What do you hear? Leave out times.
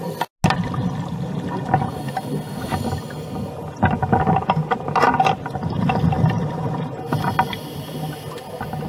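Underwater sound of a scuba dive: a low rumble with crackling and bursts of bubbling from divers' exhaled regulator air.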